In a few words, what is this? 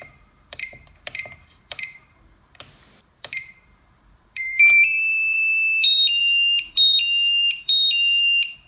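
battery charger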